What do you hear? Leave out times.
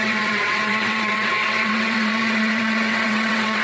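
Electric oscillating cast saw with a dust-vacuum hose running as it cuts through a leg cast: a steady motor whine whose pitch wavers slightly as the blade bears on the cast.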